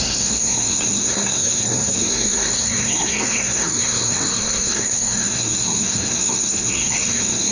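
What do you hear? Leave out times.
Steady, high-pitched drone of an insect chorus, with scattered short bird chirps over it. Two sharp clicks stand out.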